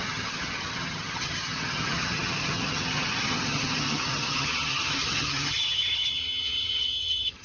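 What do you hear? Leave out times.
Wind rush and road noise heard from a moving motorcycle, with a faint engine note rising slowly in pitch.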